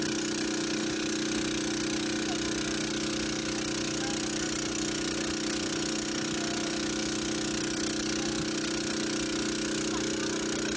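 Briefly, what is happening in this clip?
Heavy diesel engine running steadily at one speed, with a rapid low pulsing under a steady hum.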